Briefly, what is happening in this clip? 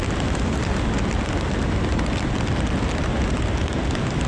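Steady rushing of falling stream water under rain, with light ticks of raindrops, slowly growing quieter.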